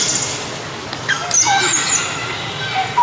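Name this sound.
animal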